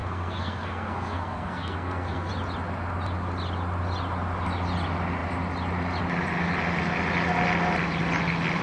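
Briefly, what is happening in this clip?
Steady outdoor evening ambience: a wash of noise with a low hum, like distant traffic, and faint small chirps throughout.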